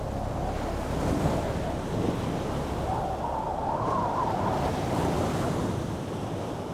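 Sea waves washing with wind, swelling about halfway through and fading toward the end.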